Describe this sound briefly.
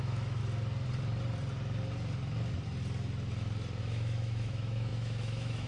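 Sears 10XL garden tractor's replacement 6.5 hp single-cylinder clone engine running at a steady, even speed while the tractor is driven around.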